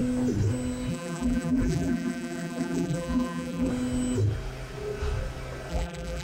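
Sculpfun S9 diode laser engraver's stepper motors humming a steady tone as the laser head traces the framing outline of the job. It runs in four straight moves with short breaks at the corners, then stops about four seconds in.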